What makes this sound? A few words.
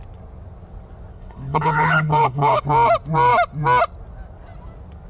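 goose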